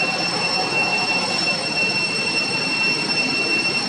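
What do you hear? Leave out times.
Outdoor ambience.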